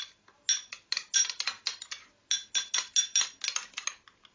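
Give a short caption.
Metal spoon stirring psyllium seeds and hot water in a glass bowl, clinking against the sides in quick runs of taps with short pauses between.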